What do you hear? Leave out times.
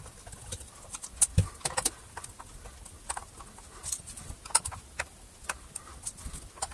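Scattered small plastic clicks and taps as a screwdriver prises the sealing ring off the bottom of a Dyson V10 cyclone assembly, irregular and faint, bunched in two clusters.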